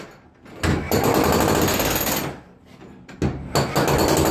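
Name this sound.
jackhammer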